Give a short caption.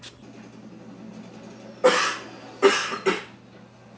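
Six loud faked sneezes in two runs of three.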